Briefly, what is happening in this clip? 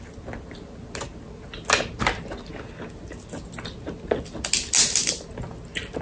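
Close-up eating sounds of blue crab: chewing and mouth sounds, with scattered cracks and crackles of crab shell being pulled apart by hand.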